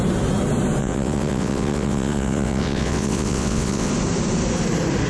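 Wind buffeting the camera microphone: a loud, steady low rumble with a fluttering texture.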